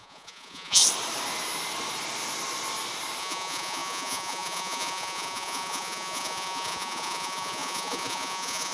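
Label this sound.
vacuum cleaner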